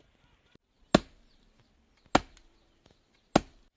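Steel shovel blade chopping into earth, three sharp strikes about a second apart.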